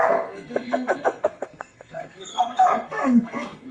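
Dog whimpering and whining in high, falling cries, with a run of short quick sounds about a second in. It is whining at a kitten it is searching for but cannot find.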